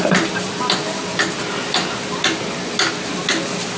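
Hundred-year-old Black Forest cuckoo clock ticking steadily, about two ticks a second, its movement running properly. A brief bump sounds at the very start.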